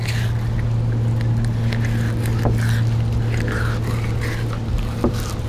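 Flexible fillet knife slicing the skin off a raw snapper fillet: soft wet scraping, with a few sharp clicks of the blade on the cutting board near the end, over a steady low hum.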